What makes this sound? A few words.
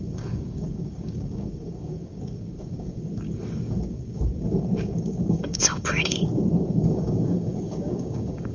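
thunder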